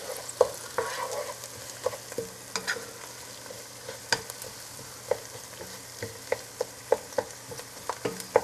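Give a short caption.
Wooden spatula stirring diced onion sautéing in a saucepan: repeated light knocks and scrapes against the pan over a faint frying sizzle.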